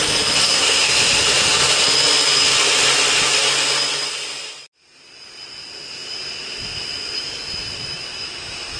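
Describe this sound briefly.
Hexacopter's six electric motors and propellers whirring in flight, a steady hum of several tones over a rushing hiss.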